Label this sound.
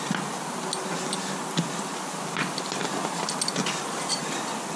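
handling noise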